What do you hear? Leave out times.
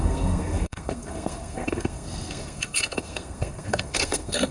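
Hand tools clinking on the bolts and metal linkage of a manual gear lever assembly as it is unbolted.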